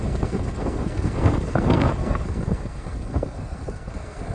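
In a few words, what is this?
tractor engine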